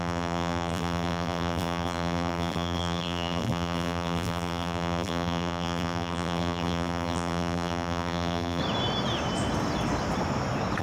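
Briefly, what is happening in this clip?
Rural outdoor ambience: a steady high insect drone with birds chirping now and then.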